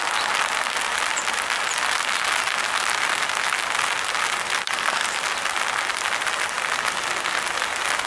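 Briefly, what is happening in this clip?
Steady rain pattering on an open umbrella, a dense even crackle that never lets up.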